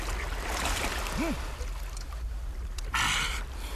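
Steady rumble of wind on the microphone and surf. About one and a half seconds in comes a short tone that rises and falls, and about three seconds in a half-second hissing burst.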